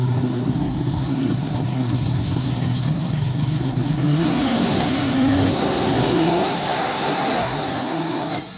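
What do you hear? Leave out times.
A first-generation Camaro drag car's engine runs steadily at the starting line.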